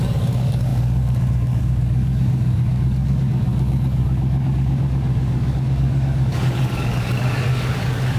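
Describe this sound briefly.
Classic cars and hot rods rolling slowly past at low speed, their engines idling with a steady deep rumble.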